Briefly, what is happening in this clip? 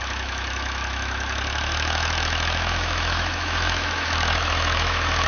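Massey Ferguson tractor's diesel engine running steadily under load as it pulls a reversible mouldboard plough through the soil, growing louder as the tractor comes closer.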